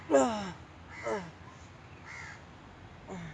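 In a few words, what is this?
crow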